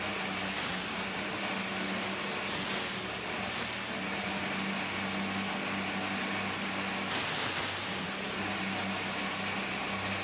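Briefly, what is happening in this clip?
Small engine running steadily under load, driving an M200 forage chopper as cassava stalks and leaves are fed in and shredded.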